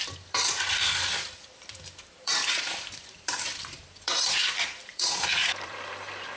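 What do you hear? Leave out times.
A metal spoon stirring and skimming cherries in bubbling sugar syrup in a stainless steel pot.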